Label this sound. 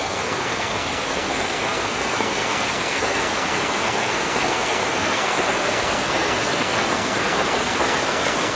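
river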